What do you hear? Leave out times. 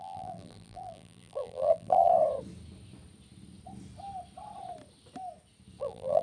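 Spotted dove (tekukur) cooing.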